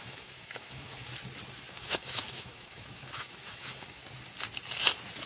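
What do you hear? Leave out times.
Steak for fajitas sizzling and frying in a pan on a wood stove: a steady hiss with scattered pops and small clicks, now and then stirred.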